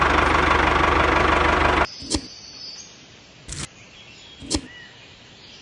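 Small electric motor of a homemade toy tractor, whirring loudly with a low buzz for about two seconds before cutting off suddenly. It is followed by a few sharp light clicks about a second apart.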